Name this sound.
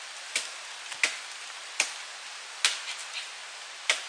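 chopping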